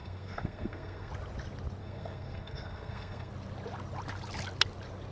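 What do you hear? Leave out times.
Small waves lapping and splashing around a kayak on open lake water, with scattered small ticks and a steady low hum underneath.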